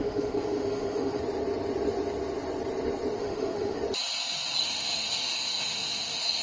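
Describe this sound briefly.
Mini lathe running, its tool taking a rough cut along a stainless steel rod: a steady hum with a few short clicks.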